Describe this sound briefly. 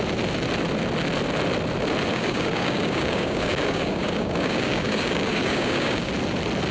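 Wind rushing over a helmet camera's microphone while a BMW F800GS motorcycle is ridden at road speed, with the bike's running and road noise underneath. Steady throughout.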